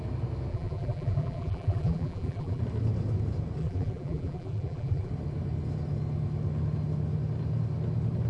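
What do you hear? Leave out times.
Cummins ISL9 straight-six diesel engine of a NABI 40-SFW transit bus, heard from on board while the bus is under way.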